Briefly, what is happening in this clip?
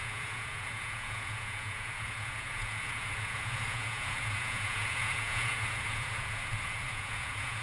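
Steady wind rush on a GoPro HD's microphone as a mountain bike speeds down a paved road, mixed with tyre noise on the asphalt.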